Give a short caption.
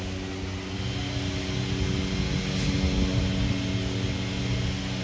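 Distant propeller aeroplane flying overhead, its engine drone wavering and swelling, loudest mid-way. A steady hum runs underneath throughout.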